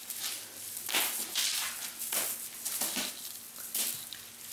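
Cat wand toy with feathers and tinsel sparkle strands swishing and rustling as it is whipped about, about half a dozen short, sharp swishes.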